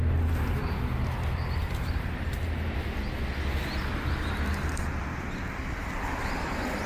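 A vehicle's low engine hum, loudest at the start and fading over the first few seconds, over steady outdoor traffic noise.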